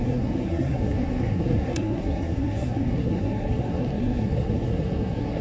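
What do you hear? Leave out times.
Steady low rumble of car interior noise heard inside the cabin: engine, tyre and air noise with no sudden events.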